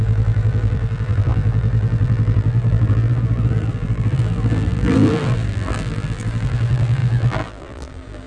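Motorcycle engine running at low speed, a steady low throb, which drops away shortly before the end. A brief louder sound comes about halfway through.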